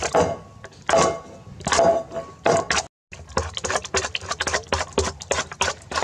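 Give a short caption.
Metal spoon beating eggs in an aluminium bowl.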